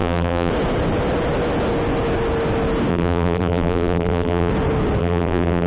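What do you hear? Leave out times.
Electric ducted-fan motor of an E-flite F-15 RC jet in flight, heard from an onboard camera together with the rush of air over it: a loud, steady rushing noise.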